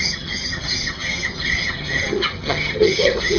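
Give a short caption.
Recorded red-bellied woodpecker calls played back over classroom speakers.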